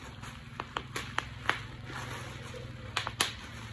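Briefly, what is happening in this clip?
Bubble wrap being squeezed and twisted by hand.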